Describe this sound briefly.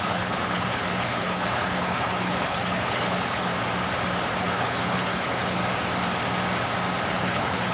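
Heavy diesel engines idling steadily: a constant low drone with an even throb and a thin steady whine above it.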